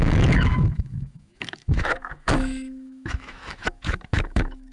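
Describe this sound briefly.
Onboard camera on a Traxxas Stampede 4x4 RC truck as it tears through snow.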